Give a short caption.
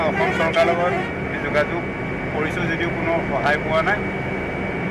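Steady drone of a moving passenger bus heard from inside the cabin, starting suddenly as the clip begins, with a man talking over it.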